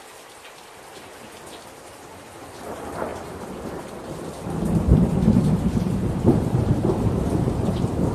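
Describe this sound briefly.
Low road and wind rumble heard from inside a car moving at highway speed across a bridge deck.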